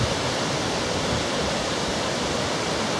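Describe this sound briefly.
Steady, even rushing noise of the outdoors on the camera microphone.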